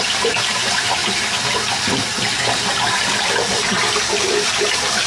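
Tap water running steadily and splashing while a cocker spaniel is bathed.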